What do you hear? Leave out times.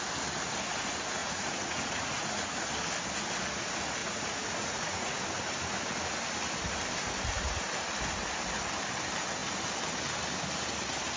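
Waterfall: water pouring down a rock face into a pool, making a steady, even rush.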